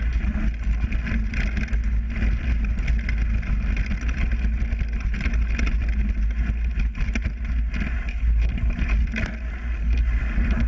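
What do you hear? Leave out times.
Mountain bike riding fast down a leaf-covered dirt trail: heavy wind rumble on the camera's microphone, with the tyres rolling through dry leaves and the bike rattling with many small knocks over bumps.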